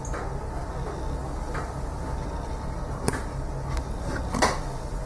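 A few light clicks and knocks over a steady low hum, with a sharp click about three seconds in and a louder clatter about a second later.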